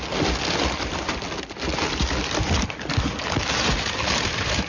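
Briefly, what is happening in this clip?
Crumpled brown kraft packing paper crinkling and rustling loudly as hands dig through it in a cardboard box.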